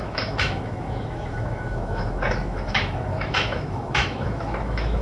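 Bottle-cap dama pieces being picked up and set down on a plastic board, giving a string of sharp, irregularly spaced clicks and taps, about eight in all.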